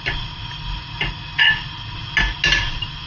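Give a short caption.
A metal fork scraping and clicking against a non-stick frying pan as a knob of butter is rubbed around it to grease it, with the butter faintly sizzling.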